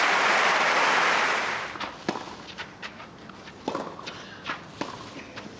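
Crowd applause that fades out over the first two seconds, then a tennis rally on a clay court: three sharp racquet strikes on the ball, the loudest about four seconds in, with fainter ticks of bounces and steps between.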